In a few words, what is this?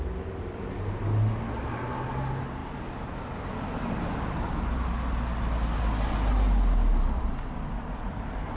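car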